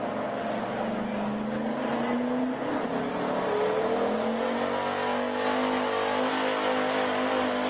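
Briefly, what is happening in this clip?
Big-block gasoline V8 of a Pro Street pulling pickup running at high revs under full load as it drags a weight-transfer sled.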